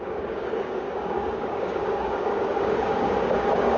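Canadian Pacific GE AC4400CW diesel-electric locomotive and its grain train approaching on the main line as the train slows to stop, a steady rumble with a hum and rail noise that grows louder as the locomotive draws near.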